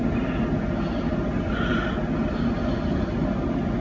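Steady, low background noise of a small room, with a faint brief sound about two seconds in.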